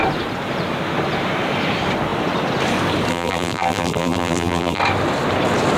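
Water from a wrung-out cloth splattering onto dry grass and soil, twice in the second half, over a steady wash of sea waves and wind.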